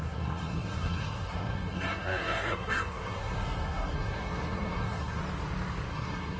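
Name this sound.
traffic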